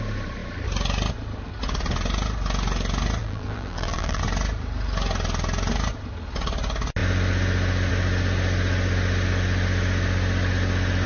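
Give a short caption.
Diesel engine of a JCB 3DX backhoe loader running steadily.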